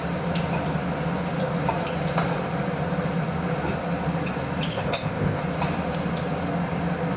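Small whole potatoes deep-frying in hot oil in a steel kadai, a steady sizzle, with a few light clinks of a wire skimmer against the pan as they are lifted out. A steady low hum runs underneath.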